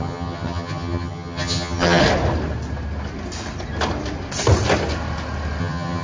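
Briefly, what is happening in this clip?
Garbage truck working its collection route.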